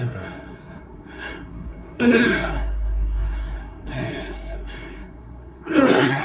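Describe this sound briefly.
A man breathing hard under exertion through repeated dumbbell presses.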